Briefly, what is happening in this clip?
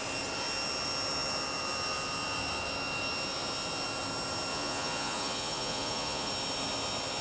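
Table saw ripping a wooden board lengthwise along the fence, the blade cutting steadily through the wood with the saw running throughout.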